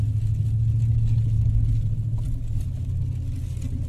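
Car driving at highway speed, heard from inside the cabin: a steady low engine and road drone with faint tyre hiss, shifting slightly about three seconds in.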